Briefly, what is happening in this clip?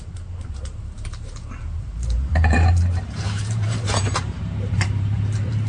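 Scattered light clicks and clinks of metal casting tools as molten copper is poured from a crucible into a coin mold.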